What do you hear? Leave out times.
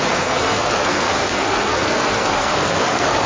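Steady rain falling, an even hiss with scattered individual drop ticks.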